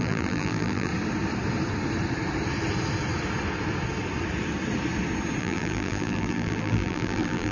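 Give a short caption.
Airbus H130 (EC130) single-engine turbine helicopter running on the ground before lift-off: a steady turbine whine with rotor and engine noise.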